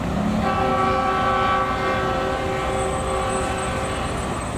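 Diesel locomotive horn sounding one long chord of several notes, starting about half a second in and lasting some four seconds, as the express train runs through the station without stopping. A steady rumble from the approaching train lies under it.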